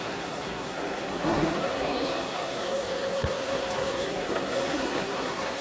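Steady mechanical hum with a constant whine, with one sharp click a little under three and a half seconds in.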